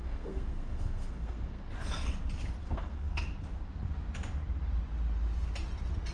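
Steady low machinery rumble, with scattered light clicks and knocks from about one and a half seconds in.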